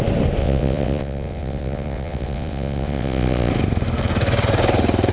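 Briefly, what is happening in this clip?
BMW F 800 GS's parallel-twin engine running as the bike is ridden over a dirt track, with wind and road noise.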